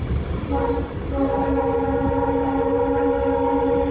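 Locomotive air horn sounding a chord of several steady tones: a short blast about a second in, then a long held blast that stops just before the end, over a low rumble of the running train.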